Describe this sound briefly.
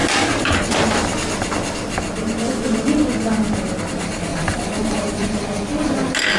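Pencils scratching and tapping on a desk as children draw.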